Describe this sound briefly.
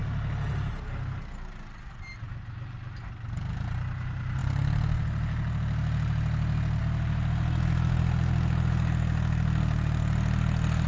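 John Deere 5045 tractor's three-cylinder diesel engine running as the tractor works a front dozer blade through loose soil.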